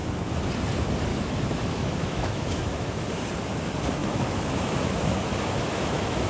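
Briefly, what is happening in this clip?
Ocean surf washing in and breaking over shoreline rocks, a steady rushing wash, with wind buffeting the microphone.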